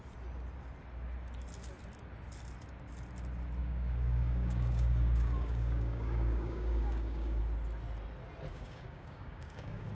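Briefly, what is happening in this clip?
A motor engine passing by.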